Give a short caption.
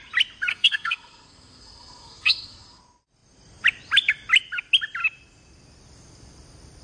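Caged decoy stripe-throated bulbul singing in bursts of quick, short notes.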